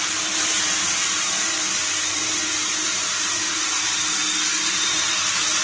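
N-scale model train running on its track, a steady whirring hiss from the motor and wheels that fades slightly as the train moves off.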